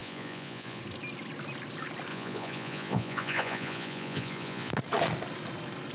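Steady low hum of an outboard motor running at trolling speed, with water washing along the boat's hull. About four and a half seconds in there are two brief, loud bursts of noise.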